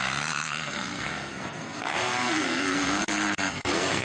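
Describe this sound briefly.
Motocross dirt bike engines revving, their pitch rising and falling over and over as the bikes accelerate and shift.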